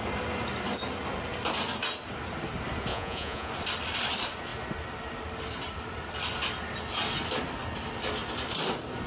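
Heavy military vehicles running at idle, a steady low rumble, with repeated short metallic clanks and rattles every couple of seconds.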